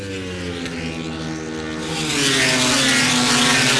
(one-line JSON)
{"title": "Silverstone Circuit, Towcester, UK - british motorcycle grand prix ... 2021", "date": "2021-08-28 14:10:00", "description": "moto grand prix qualifying one ... wellington straight ... dpa 4060s to MixPre3 ...", "latitude": "52.08", "longitude": "-1.02", "altitude": "157", "timezone": "Europe/London"}